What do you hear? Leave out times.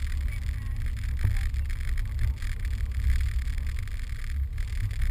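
Steady low rumble of a car driving slowly over packed snow while towing a sled on a rope, picked up by a camera mounted on the car.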